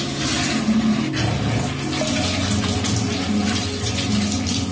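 Kitchen tap running into a stainless steel sink while hands are rubbed and rinsed under the stream.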